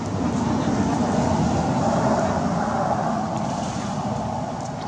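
Road vehicle passing: a steady rushing drone that swells over the first couple of seconds and then slowly fades.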